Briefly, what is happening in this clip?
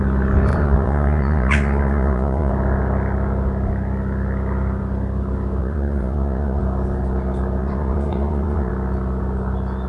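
Steady low machine hum made of several even tones.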